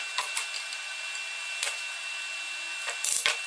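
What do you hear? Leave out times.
Steel plates and hand tools clinking and knocking as they are handled, fitted and set down on a wooden workbench, in irregular sharp knocks.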